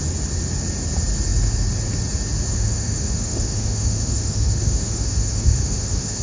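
Steady, high-pitched chorus of insects over a low rumble.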